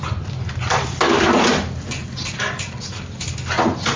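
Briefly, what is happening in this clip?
A dog moving about.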